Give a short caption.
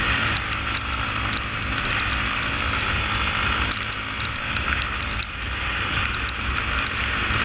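Yamaha Lander 250's single-cylinder four-stroke engine running under way, heard through heavy wind noise on the microphone.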